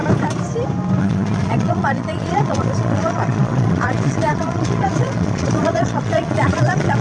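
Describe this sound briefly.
Steady low running hum and road noise of a moving motorised rickshaw, heard from the passenger seat, with voices mixed in.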